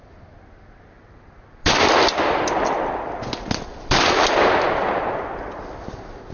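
Two shotgun shots at a cottontail rabbit, about two seconds apart, each followed by a long echo dying away through the woods. The second shot is the louder one.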